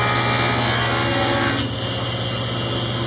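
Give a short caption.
Table saw running while a board is ripped lengthwise.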